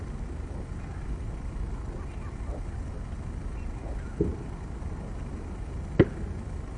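Tennis ball struck by a racket on a volley at the net: one sharp pop about six seconds in, the loudest sound. A duller thump comes about two seconds before it, over a steady low rumble.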